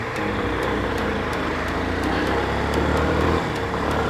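Yamaha Fazer 250's single-cylinder four-stroke engine pulling under acceleration, its note climbing steadily, then changing abruptly near the end at a gear change. Road and wind noise lie underneath.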